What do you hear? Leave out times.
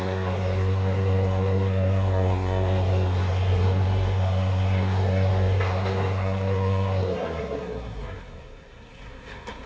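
John Deere skid steer's engine running steadily as the machine spreads bedding.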